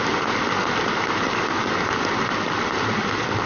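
Audience applauding steadily: a dense patter of many hands clapping, with a few sharper individual claps standing out.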